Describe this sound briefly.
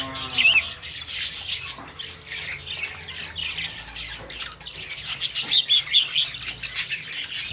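A flock of budgerigars chattering, chirping and squawking continuously, with louder bursts now and then.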